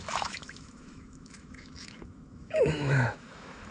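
Small wet clicks and rustles of a hand unhooking a lure from a trout and handling the fish on wet ground. About three seconds in comes a short, loud grunt-like sound from a person.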